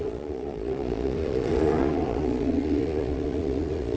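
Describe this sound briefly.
Historic Formula One car engines running and revving, their pitch rising and falling again and again through the gears.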